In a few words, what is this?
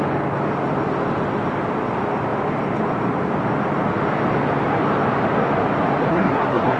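engine noise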